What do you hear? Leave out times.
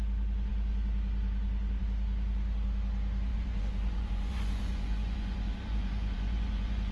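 A 2019 Ford F-150 pickup's engine idling steadily, heard from inside the cab as a low, even hum, with a few faint clicks.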